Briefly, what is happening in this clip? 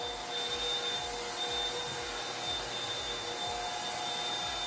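Handheld hair dryer running steadily, a rush of blown air with a constant high motor whine.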